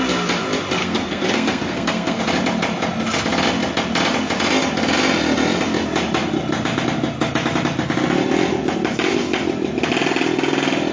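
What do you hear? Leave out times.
Yamaha RX 100's 100 cc two-stroke single running loud through a new glass-wool-packed silencer, with revving. Later the bike pulls away: the note rises and falls in pitch.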